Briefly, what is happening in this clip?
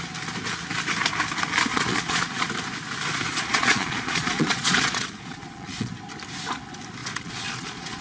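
Dog paddling through shallow, weedy water: a dense crackle of small splashes and rustling twigs and plants.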